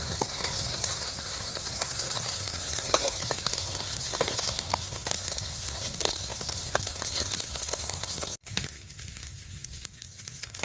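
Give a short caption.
Small mixed freshwater fish frying crisp in hot oil in a wok, a steady sizzle with occasional clicks of the metal spatula against the pan as they are stirred.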